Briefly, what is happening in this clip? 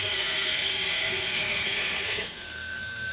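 Small narrow-gauge steam locomotive.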